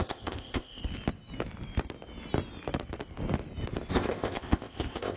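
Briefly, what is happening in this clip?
Fireworks display going off continuously: rapid bangs and crackling from bursting shells.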